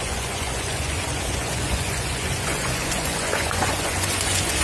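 Shallow river water running over stones, a steady rushing hiss, with a few faint ticks about three and a half seconds in.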